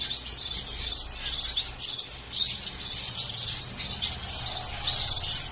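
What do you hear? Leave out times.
Caged zebra finches calling together: a dense, continuous chatter of short, high chirps.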